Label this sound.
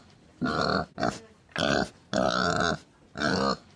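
pig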